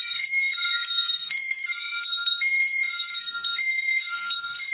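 Small metal hand bells ringing without pause in a quick, uneven rhythm, several pitches overlapping. This is the bell rung by the Onappottan (Onesvaran), the silent ritual figure of Onam.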